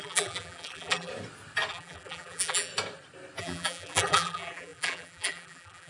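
Metal ammo can being pushed down into its metal mounting bracket: a run of irregular clunks, scrapes and clicks as it seats, the loudest knocks a little past halfway and just before the end.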